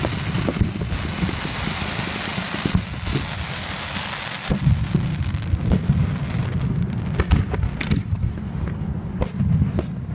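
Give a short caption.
Aerial fireworks display.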